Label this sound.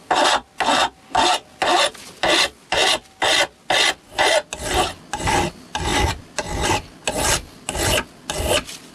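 metal file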